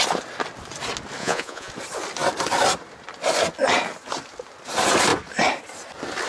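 Aluminium-edged floor panels of an inflatable boat being slid and pushed into place: a series of irregular scrapes and knocks against the PVC hull and the panel edges, the loudest about five seconds in.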